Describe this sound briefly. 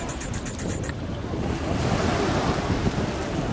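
Sea surf washing onto a pebble beach, with wind buffeting the microphone.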